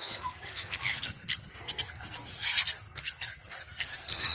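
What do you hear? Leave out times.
A flock of gulls calling over and over in short, sharp squeals as they crowd in to be fed.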